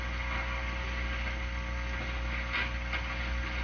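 A vintage tube radio gives off a steady low mains hum. A faint click comes about three seconds in.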